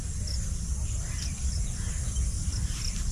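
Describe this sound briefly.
Rural outdoor ambience: insects shrilling in a thin steady high drone, with scattered short chirps, over a low steady rumble.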